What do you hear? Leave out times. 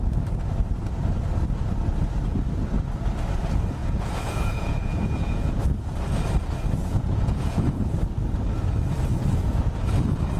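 Snaefell Mountain Railway electric tramcar running along its track, heard from an open side window: a steady low rumble of wheels on rail with wind on the microphone.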